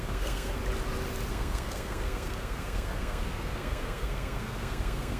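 Steady low outdoor rumble of wind on the microphone and flowing river water, with a faint steady hum underneath.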